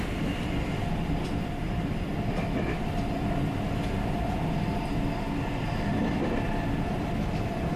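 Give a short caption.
JR West 225-5100 series electric train running along the line: a continuous rumble of wheels on rail that swells and eases at times.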